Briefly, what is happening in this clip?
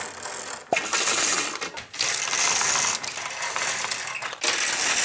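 Window blinds being pulled up by their cords, with the slats and mechanism rattling in about five long pulls separated by short pauses.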